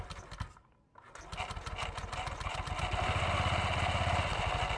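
Honda scooter engine starting after a brief pause and settling to a steady idle about two seconds later, its exposed CVT drive belt and pulleys turning. The belt, new and not yet sprayed, makes little of its usual squeal because the engine is already warm.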